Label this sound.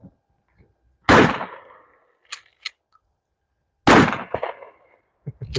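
shotgun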